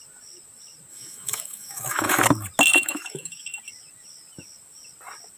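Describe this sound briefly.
Steady chirping of insects, a pulsing chirp over a constant high tone. Over it come a few knocks, clicks and rustles of fishing gear being handled.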